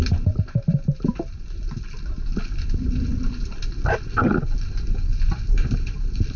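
Underwater sound picked up by a submerged camera: a steady low rumble with scattered crackling and bubbling, and two louder gurgles of bubbles a little after three and a half seconds in.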